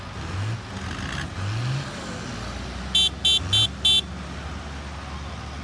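Tractor engines running in a steady low rumble, one revving up twice. About three seconds in, a horn beeps four times in quick succession.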